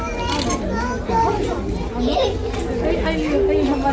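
Children's voices and people chattering over one another, with no clear words.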